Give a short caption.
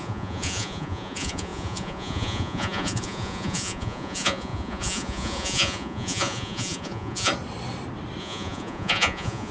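Hand ratchet clicking in short irregular runs while it turns the front brake caliper bracket bolts on a 1997 Lincoln Town Car, over a steady low background rumble.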